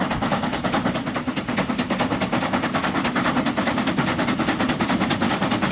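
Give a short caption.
A 762 mm narrow-gauge C2 class 0-8-0 steam locomotive working toward the listener with a coal train: rapid sharp exhaust beats and mechanical clatter over steam hiss, growing steadily louder as it approaches.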